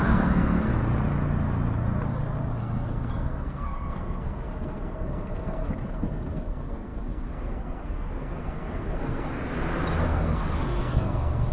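Motorcycle riding along a road, heard from the rider's camera: a steady engine rumble with wind and road noise. A vehicle passes close at the very start and fades, and another swells past about ten seconds in.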